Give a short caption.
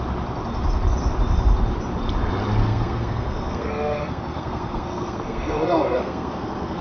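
Steady outdoor background noise, a low rumble with a hiss, with brief faint voices in the background a few times.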